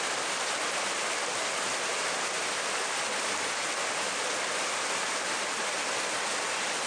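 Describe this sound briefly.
Rocky stream flowing: a steady, even rush of water with no breaks.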